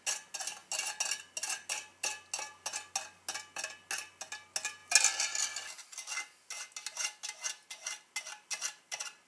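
A spoon stirring a powdered orange drink into water in a stainless steel cup, clinking against the cup's side about three times a second, with one louder scrape about four and a half seconds in.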